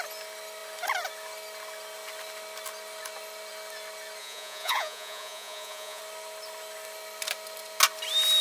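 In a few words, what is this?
electric cutter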